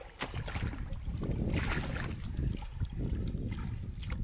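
Water splashing and sloshing as a person wades into waist-deep water, with a few louder splashes, the last from hands flicking at the surface near the end. Wind buffets the microphone with a steady low rumble underneath.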